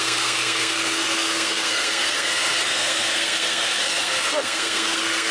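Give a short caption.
Milling machine running.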